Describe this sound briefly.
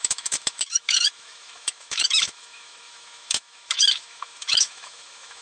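Hands kneading crumbly chickpea-flour dough in a glass mixing bowl.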